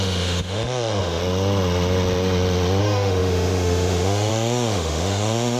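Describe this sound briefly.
Chinese-clone Stihl MS660 chainsaw with a 42-inch bar, mounted in a chainsaw mill, ripping lengthwise through a hard, dense red gum eucalyptus log. The engine runs loud and near full throttle under heavy load, its pitch sagging and recovering several times as the cut is pushed.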